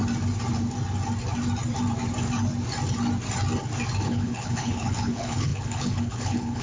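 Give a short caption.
Circle-track race car's carbureted engine, fired up for the first time after its build, running at a steady idle.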